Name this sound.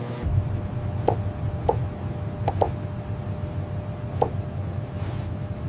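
stylus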